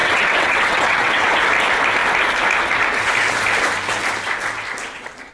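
Audience applauding, the clapping gradually fading away near the end.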